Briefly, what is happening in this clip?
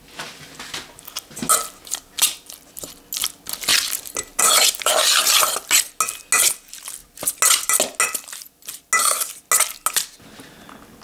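Metal spoon stirring and scraping marinating chicken cubes in a stainless steel bowl.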